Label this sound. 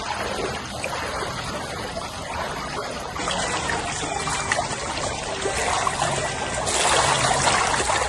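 water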